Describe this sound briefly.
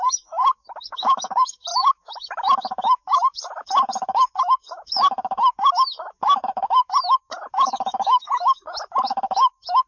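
White-breasted waterhen chicks calling for their mother.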